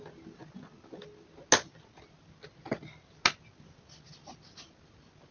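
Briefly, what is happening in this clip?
Hard plastic parts of a Hot Wheels City Ultimate Garage playset clicking and knocking as they are handled and fitted together: about five sharp, spaced-out clicks.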